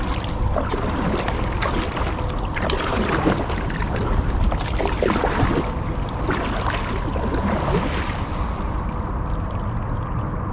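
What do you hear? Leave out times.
Kayak paddle strokes.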